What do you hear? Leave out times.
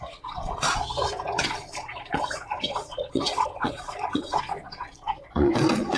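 Kitchenware clattering as a wok and pans are handled and set down at the stove and sink.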